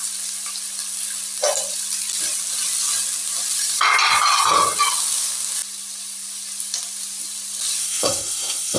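Sliced onion and green capsicum sizzling in hot oil in a wok. About four seconds in there is a louder burst of sizzling and rattling as more vegetables go in and are stirred, and near the end come two short scrapes of a spoon against the pan.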